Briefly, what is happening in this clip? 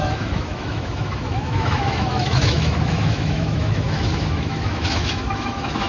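Spinning roller coaster cars rolling along a steel track with a steady low rumble, with people's voices around.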